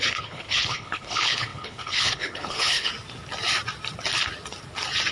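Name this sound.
footsteps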